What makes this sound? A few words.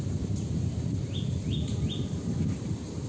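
bird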